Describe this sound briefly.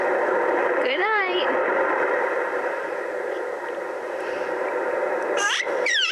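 A four-month-old baby's short, high-pitched squeals and squawks, a handful of separate ones with wavering pitch, over a steady background hiss.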